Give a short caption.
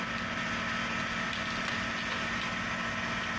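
Fendt 936 tractor's six-cylinder diesel driving a crane-fed wood chipper that is chipping branches, with a few short cracks of wood.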